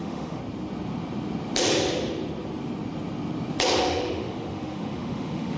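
Sharp kendo shinai (bamboo sword) blows, one about every two seconds. Each starts suddenly and rings out for most of a second.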